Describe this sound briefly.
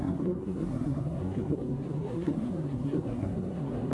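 Steam locomotive running.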